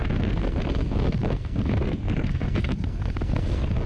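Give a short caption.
Loud, steady wind buffeting the microphone of a moving motorcycle, a constant low rumble.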